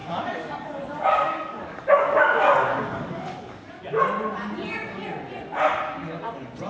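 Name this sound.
dog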